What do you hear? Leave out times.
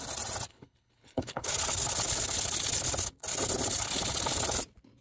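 Metal bottom sealing surface of a faucet cartridge rubbed back and forth by hand on sandpaper.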